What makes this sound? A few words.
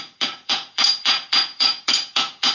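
hammer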